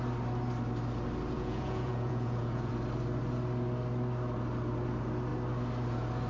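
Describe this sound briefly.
Commercial stand-on lawn mower's engine running steadily at working speed while it cuts grass, a constant low hum with no change in pitch.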